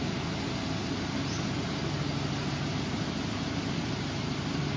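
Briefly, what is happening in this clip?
Steady low hum of an idling engine under a constant hiss of background noise.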